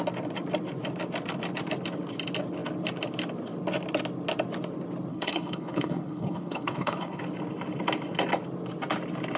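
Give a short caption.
Irregular light clicks and ticks of a hand screwdriver turning the mounting screws of light switches in a wall box, with metal switch straps being handled, over a steady low hum.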